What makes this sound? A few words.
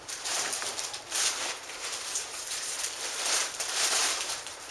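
plastic bag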